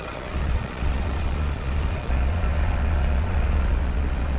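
Truck engine of a truck-mounted crane running steadily under load while the crane holds and swings a cabin-type pavilion on slings. The low rumble grows louder for a couple of seconds in the middle.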